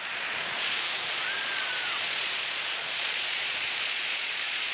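Heavy rain pouring down onto wet paving: a loud, dense, steady hiss. A short high tone rises and falls once about one and a half seconds in.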